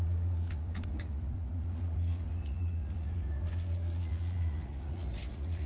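Small metal clinks and scrapes of pliers working on the parts of a rear drum brake's backing plate, over a steady low hum.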